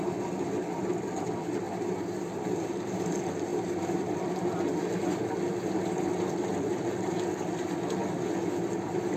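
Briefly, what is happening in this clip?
Old meat mincer machine running steadily: a continuous mechanical drone with a steady hum, unchanging throughout.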